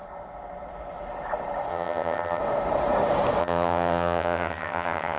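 Class 86 electric locomotive 86259 approaching at speed and passing close by at the head of its train. A steady hum with several held tones grows louder as it nears, then gives way to the rush of wheels on rail as the coaches go past.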